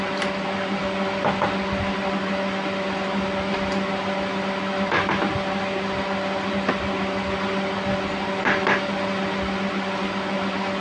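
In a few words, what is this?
plastic toys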